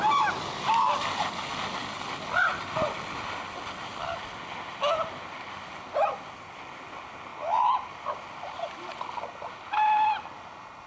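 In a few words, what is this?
raven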